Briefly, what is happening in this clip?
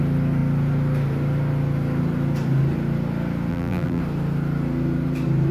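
Small petrol engine of a walk-behind airless line-marking machine running steadily and driving the paint pump while the machine sprays a line.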